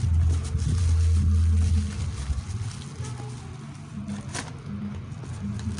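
Clear plastic packaging being cut and torn open with a knife: crinkling and rustling plastic with a few sharp clicks, over a low hum that comes and goes.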